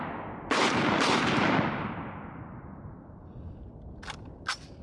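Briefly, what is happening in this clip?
Micro AR-style pistol with a 5-inch barrel fired one-handed in single shots.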